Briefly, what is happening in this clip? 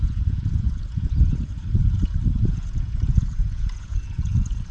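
Baitcasting reel being cranked to retrieve a Z-Man Hellraizer topwater lure across the water, over a dense, uneven low rumble.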